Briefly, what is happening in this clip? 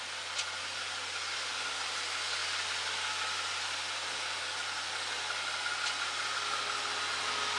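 Jeep Wrangler JL engine running at a low crawl as it creeps closer through a narrow rock slot, a steady low hum under hiss that grows slowly louder, with a couple of faint clicks.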